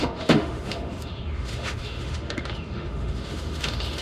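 Cast-iron Dutch oven clanking as it is handled in the fire pit: a loud metal clank about half a second in, then lighter clinks of a metal lid lifter against the lid.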